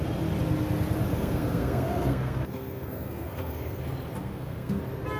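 Busy city road traffic: the steady rumble of passing cars and buses, which drops suddenly a little over two seconds in. A vehicle horn starts sounding near the end.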